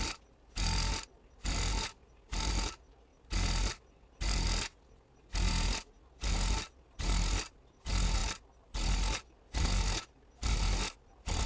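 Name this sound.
tufting gun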